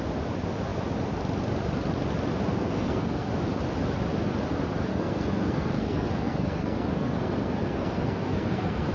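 Sea surf breaking on a beach mixed with wind blowing across the microphone, a steady, even noise with no distinct events.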